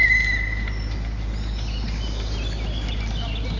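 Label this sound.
whistle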